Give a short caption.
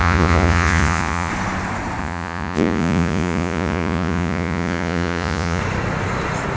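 Steady road-traffic noise, with several vehicles passing one after another.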